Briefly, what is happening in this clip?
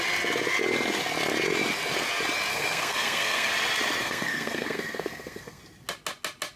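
Electric hand mixer running with its steel beaters whirring through cake batter in a stainless steel bowl.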